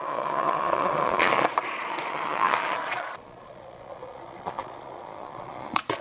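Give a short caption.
Skateboard rolling over concrete, the wheels making a continuous rough rolling noise broken by sharp clacks of the board hitting the ground.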